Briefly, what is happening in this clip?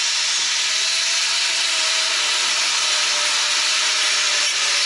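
Angle grinder with a sanding disc running steadily against the steel frame of a Suzuki 400 quad, sanding off rust and old paint. A steady whine wavers slightly in pitch as the disc works the metal.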